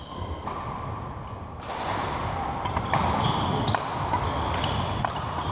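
Badminton rackets striking a shuttlecock with sharp, irregular clicks during a rally, with shoes squeaking on the wooden court floor. It is heard in a large, echoing sports hall whose background noise gets louder about one and a half seconds in.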